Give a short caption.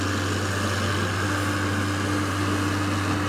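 Caterpillar motor grader's diesel engine running steadily as the grader works its blade through dirt, with a constant low hum and a higher steady tone.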